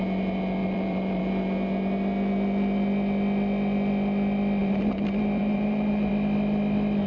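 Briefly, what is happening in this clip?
Kawasaki Ninja 250R's parallel-twin engine running under way.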